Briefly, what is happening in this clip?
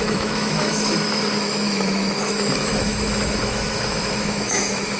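Electric hand mixer running steadily at medium speed, beating butter, flour and sour cream into a crumbly cake-batter mix.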